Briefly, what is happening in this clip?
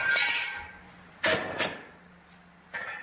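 Steel bar clamps being handled on a pine panel.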